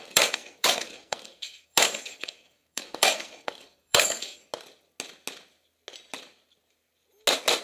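Handgun fired in a rapid string of single sharp cracks, about two shots a second. There is a short pause about six and a half seconds in, then a faster burst of four or five shots near the end.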